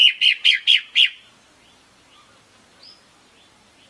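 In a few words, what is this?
leafbird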